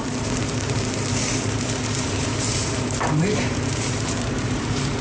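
Food sizzling as it cooks, over a steady low hum. A brief rising squeak about three seconds in.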